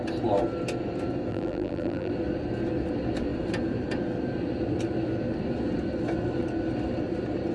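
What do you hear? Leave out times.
Steady jet engine and cockpit noise from an airliner flight simulator.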